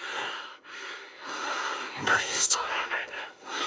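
Men breathing heavily in a run of breathy gasps, about one a second, with a brief low voiced moan about halfway through.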